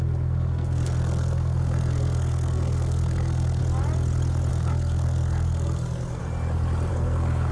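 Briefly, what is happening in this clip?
Cessna 172's piston engine and propeller, a loud steady drone heard inside the cabin.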